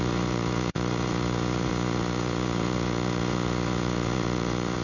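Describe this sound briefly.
Steady electrical buzz: a loud, unchanging low hum with many overtones and some hiss.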